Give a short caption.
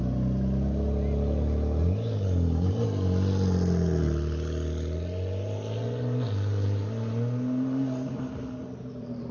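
Sports car engines running and revving in street traffic.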